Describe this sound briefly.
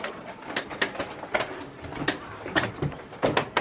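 Footsteps and knocks of several people walking through a helicopter's metal cabin.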